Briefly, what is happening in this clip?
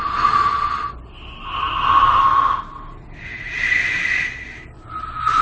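Pan pipes blown slowly, one breathy note at a time.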